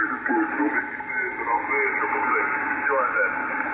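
A man's voice on a 40-metre lower-sideband signal, received through a Yaesu FTdx5000MP transceiver as the VFO is tuned onto the station. The voice is thin and cut off above the speech range, with a faint steady tone under it. There is no carrier, so the voice only sounds clear once the receiver is tuned to the station's suppressed-carrier point.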